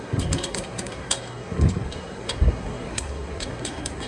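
Scattered light metal clicks from a quarter-inch wrench turning an adjustable pushrod on a Harley-Davidson Twin Cam 96 engine, with a couple of dull knocks near the middle. The pushrod is being lengthened through its set number of full turns past zero lash to preload the lifter.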